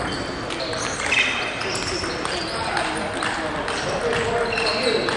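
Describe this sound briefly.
Table tennis balls clicking off bats and table, in quick irregular runs of ticks during rallies with gaps between points, ringing in a large sports hall. Voices carry in the hall.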